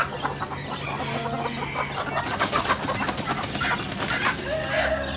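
Caged hens clucking, with sharp rustles and flaps of wings as one hen is caught and handled.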